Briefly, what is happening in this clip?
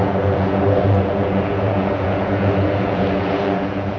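Lockheed C-130J Super Hercules taxiing, its four turboprops running at low power.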